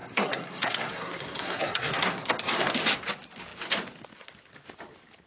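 Rattling and clattering of an aluminium diamond-plate dog box as its latched barred doors are opened and the hunting dogs scramble out. The noise is a dense run of sharp knocks that dies down about three and a half seconds in.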